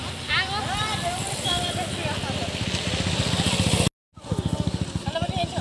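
Road traffic with a motorcycle engine running past, its rapid, even pulsing growing stronger through the first four seconds, over voices of people along the road. The sound cuts out completely for a moment about four seconds in, then the engine pulsing carries on.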